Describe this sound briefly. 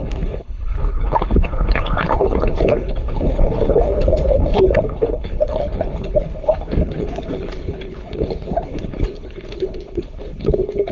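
Muffled underwater sound picked up by a camera below the surface: water movement and bubbling with a steady low drone. Scattered sharp knocks come through.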